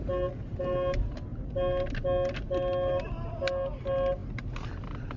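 Limousine's car horn honked in a quick rhythmic series of about ten short toots, stopping about four seconds in, over the low rumble of the car's engine.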